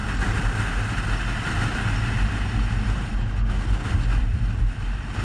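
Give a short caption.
A Mercedes-Benz W126 on the move: steady, loud driving noise of engine, tyres and wind, heaviest in the low end with a hiss above it.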